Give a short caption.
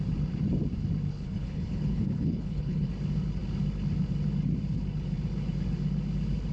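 A boat's engine running steadily at speed, with water and wind noise over it.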